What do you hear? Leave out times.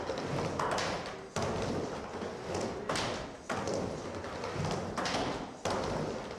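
Skateboard rolling back and forth on a wooden mini ramp.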